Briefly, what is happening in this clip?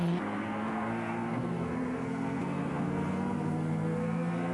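1950s Grand Prix racing car engines running hard, their note rising and falling as the cars accelerate and brake through the corners.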